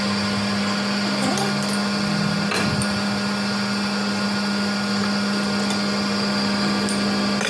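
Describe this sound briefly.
Metal lathe: a few metal clicks as the shaft is set in the three-jaw chuck.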